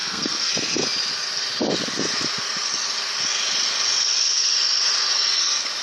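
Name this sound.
traffic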